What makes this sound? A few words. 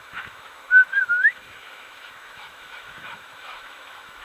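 whistle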